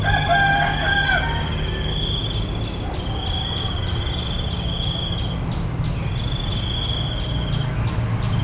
Tambon Hang Dong, Amphoe Hot, Chang Wat Chiang Mai, Thailand - Vögel Grillen Zikaden morgens Chom Thong bei Puh Anna
Crickets, cicadas and birds very early in the morning around the pond at Puh Annas guesthouse. A very soft atmosphere, slowly getting more lively.